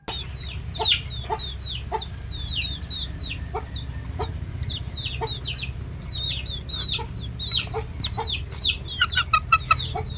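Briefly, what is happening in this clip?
Chickens peeping and clucking: a dense stream of short, high peeps falling in pitch.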